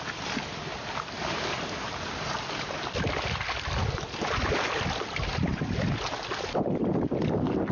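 Wind buffeting the microphone over the sound of choppy lake waves. About seven seconds in, the sound turns dull and heavier for nearly two seconds.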